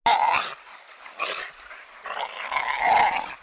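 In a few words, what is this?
dog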